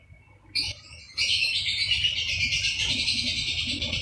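Small birds chirping in a rapid, dense chatter. It starts after a brief quiet gap, with one short burst a little under a second in, and becomes continuous from about one and a half seconds in.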